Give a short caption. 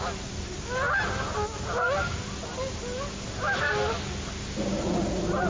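Flock of wild geese honking.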